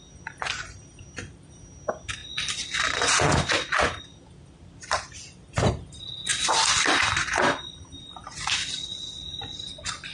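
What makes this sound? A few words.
book pages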